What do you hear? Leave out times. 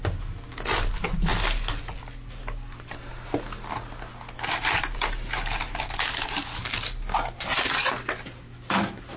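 Plastic and foil wrapping on trading-card boxes and packs being torn open and crinkled by hand, in irregular bursts of rustling.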